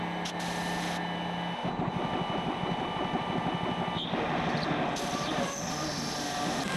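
Trim router on a DIY CNC machine running a quarter-inch end mill through aluminium plate: a steady spindle whine mixed with cutting noise, with a pitch that rises and falls near the end. From about four and a half seconds in, the hiss of a compressed-air blow gun cooling the cut joins it.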